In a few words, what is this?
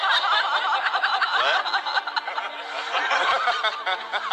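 laughter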